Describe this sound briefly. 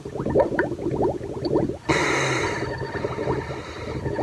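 Milk bubbling steadily as air is blown through a drinking straw into a glass.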